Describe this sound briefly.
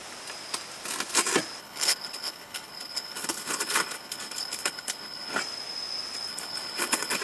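Heavy steel cleaver chopping lemongrass stalks on a wooden board: a quick run of about a dozen sharp knocks.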